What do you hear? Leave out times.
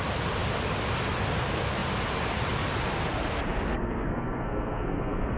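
Small waterfall: water rushing and churning steadily over rock ledges.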